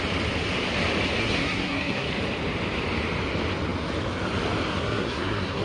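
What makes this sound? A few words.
ocean surf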